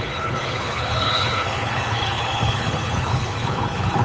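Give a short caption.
HO scale model train, a SEPTA electric locomotive with a multilevel coach, running along the track.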